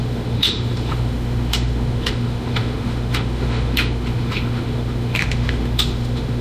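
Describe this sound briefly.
Close-miked eating of sticky barbecue-sauced beef rib meat: chewing, with frequent wet smacks and sharp clicks of lips and saucy fingers, scattered unevenly.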